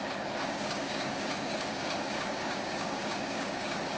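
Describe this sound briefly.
Broad-gauge diesel locomotive running as it draws a passenger train slowly into a station, a steady engine hum under a strong hiss.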